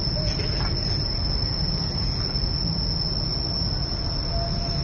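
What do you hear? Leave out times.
Insects trilling steadily in one high, even tone over a low background rumble.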